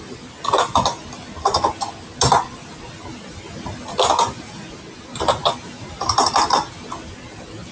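Computer keyboard keys clicking in six short bursts of typing, a few keystrokes in each, with pauses between them.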